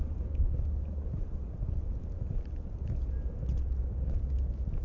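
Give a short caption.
Wind buffeting the microphone of a body-worn camera: a loud, steady low rumble.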